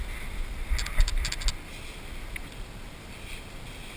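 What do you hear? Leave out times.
Handling noise from a GoPro mounted on a dog's harness as the dog moves across grass.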